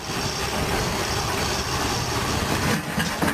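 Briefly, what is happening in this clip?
Caterpillar 320D2 hydraulic excavator's diesel engine running steadily.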